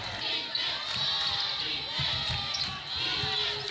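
A basketball being dribbled on a hardwood court, repeated low bounces over the murmur of an arena crowd.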